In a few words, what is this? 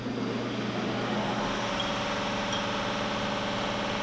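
machine motor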